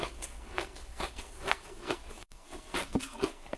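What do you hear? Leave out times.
Close-up crunching and chewing of mouthfuls of blender-shaved ice: a dense, continuous crackle with the spoon scraping through the ice in a plastic cup.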